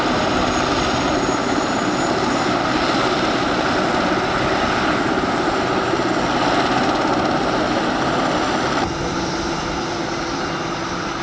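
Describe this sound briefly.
Westland Sea King helicopter running on the ground with its rotors turning: a steady, loud turbine and rotor noise with a constant whine.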